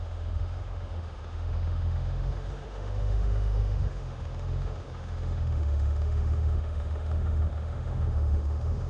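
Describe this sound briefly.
Farmall 756 tractor's six-cylinder engine running as the tractor drives out and past.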